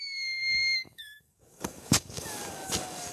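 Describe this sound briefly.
A child making high-pitched, whistle-like squeaks with his mouth.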